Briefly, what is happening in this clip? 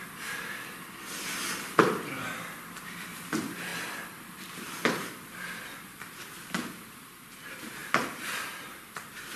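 A man breathing hard through bodyweight exercise.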